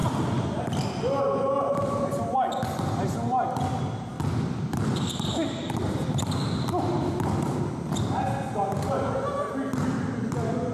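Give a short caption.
Basketball dribbled on a hardwood gym floor, with irregular sharp bounces, under people talking.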